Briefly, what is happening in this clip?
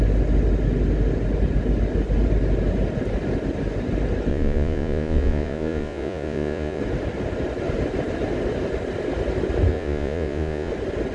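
Steady road noise inside a car cruising at highway speed: tyre and engine rumble, heaviest in the low end.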